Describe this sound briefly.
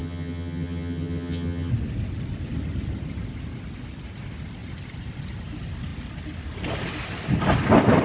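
Heavy rain falling steadily in a thunderstorm, with loud thunder.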